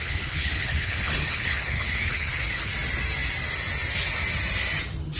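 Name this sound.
spray can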